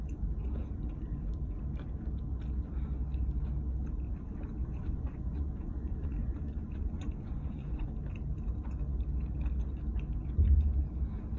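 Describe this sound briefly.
A person chewing and biting pizza crust close to the microphone, with many small wet mouth clicks over a steady low hum.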